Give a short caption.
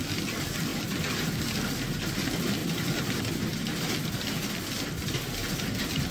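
Hailstorm: a steady, dense din of hailstones and rain coming down and striking, with countless small sharp hits in it.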